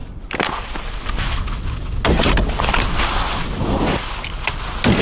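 Skis on a tube rail and on hard snow: sharp clacks and knocks of the skis with scraping and rushing between them, a cluster of them as a skier slides and falls.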